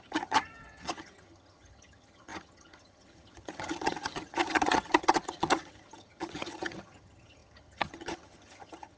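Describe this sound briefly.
A red tabby-and-white domestic cat grooming itself, its tongue making soft wet licking clicks in two runs.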